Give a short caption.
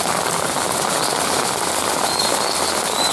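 Steady rain falling on rock and wet ground, a dense patter of many small drops.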